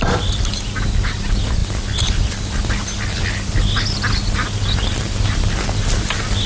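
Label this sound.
axe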